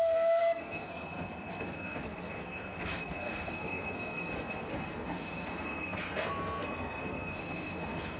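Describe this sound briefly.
Steam locomotive A10 No. 6 and its train running, heard from the tender.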